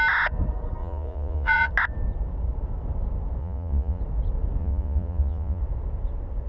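Two short blasts of a distant locomotive horn chord, about a second and a half apart, over a steady low rumble.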